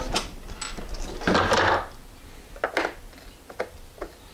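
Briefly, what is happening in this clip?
Irregular clicks, knocks and metallic clinks of a screwdriver and hands working on the plastic shroud of a small Husky portable air compressor as it is taken apart.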